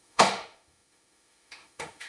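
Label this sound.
door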